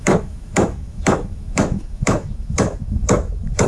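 A steady series of sharp taps or knocks, about two a second, evenly spaced and ringing briefly.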